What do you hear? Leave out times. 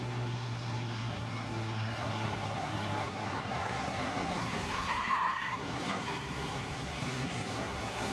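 Cars driving by one after another, their engines running at a steady note and tyres hissing on the road.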